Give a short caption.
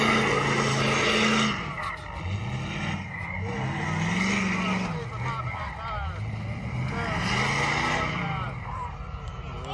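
Off-road truck's diesel engine revving hard again and again, its pitch rising and falling in long sweeps, with tyres spinning in loose sand as it drags a wrecked vehicle.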